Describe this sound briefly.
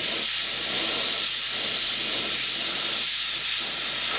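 Gas torch burning with a steady hiss as its flame heats a rod to cherry red for bending.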